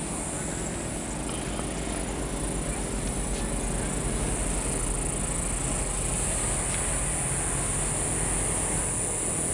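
Steady outdoor ambience: a continuous high-pitched drone over a low rumble, the drone growing a little stronger about four seconds in.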